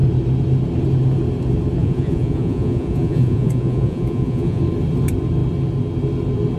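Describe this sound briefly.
Steady cabin drone of an ATR turboprop airliner's engines and propellers, a low hum with several steady tones, as the aircraft rolls along the runway after landing.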